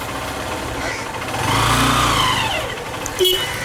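A motor vehicle driving past over steady street noise, its engine swelling to a peak about halfway through and falling in pitch as it goes by. A brief sharp sound comes near the end.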